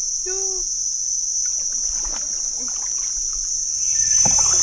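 Steady high-pitched drone of an insect chorus, with a kayak paddle dipping and splashing in the water underneath; the paddling noise grows louder about four seconds in.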